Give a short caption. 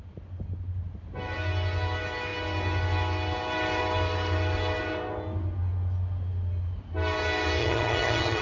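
Freight diesel locomotive's horn sounding the grade-crossing signal: two long blasts, a short one and a final long one, over the low rumble of the approaching train.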